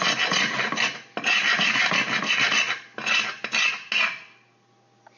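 Metal spoon scraping dried crude caffeine residue off the bottom of a dish in rapid back-and-forth strokes, with a couple of short breaks. It stops a little past three and a half seconds in.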